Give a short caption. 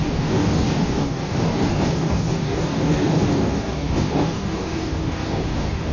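JR West 221 series electric train running along the track, a continuous rumble of wheels and running gear.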